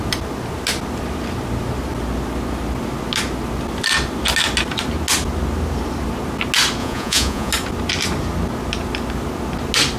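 Sharp, irregular clicks and taps of small plastic model parts on a Kato N-scale island platform being handled and pressed into place, with bunches of quick clicks around the middle and near the end.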